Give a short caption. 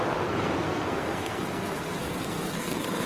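Fast river rapids rushing, a steady, even roar of water.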